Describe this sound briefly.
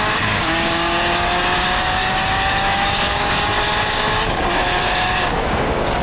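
A car engine pulling at full throttle during a roll race, its pitch climbing through the gears with a short dip at each upshift. It settles to a lower, steady note while cruising.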